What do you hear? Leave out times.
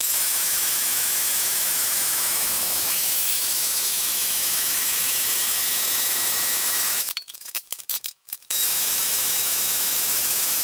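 A few light clicks and taps of exhaust parts being fitted by hand.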